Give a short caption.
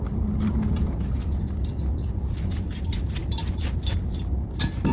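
Lamp receptacle being fitted into its metal fixture bracket with a screwdriver: small clicks, taps and scrapes of plastic and metal parts being handled.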